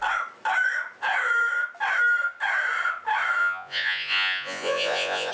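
Chicken calls: a loud run of about seven short, evenly pitched clucks, then a longer, harsher call from about three and a half seconds in.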